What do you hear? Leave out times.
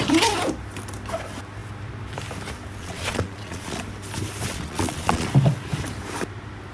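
A backpack being handled and packed: the fabric rustles, and irregular knocks and clicks come as a flat device is slid into it and the bag is laid down. A faint steady hum runs underneath.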